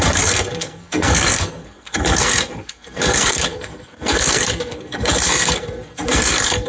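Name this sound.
motorcycle engine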